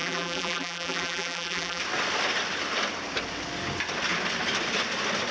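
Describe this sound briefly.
Rubble and concrete crackling and crashing down without a break as a Liebherr R960 long-front demolition excavator tears into a building, with the machine's diesel engine humming steadily underneath.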